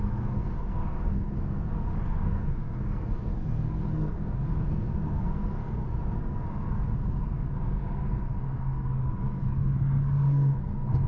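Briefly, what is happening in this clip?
Stage 2 tuned BMW M5 F90 twin-turbo V8 engine cruising steadily.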